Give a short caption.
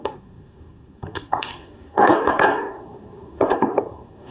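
Clicks and taps of small nail-art tools and bottles being handled on a tabletop: a couple of light clicks.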